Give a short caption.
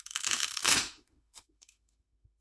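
Smartphone battery adhesive tearing as a battery is pried out of its frame. Faint clicks and scrapes of a plastic pry tool come first.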